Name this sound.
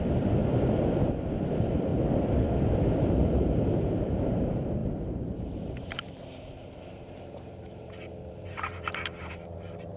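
paramotor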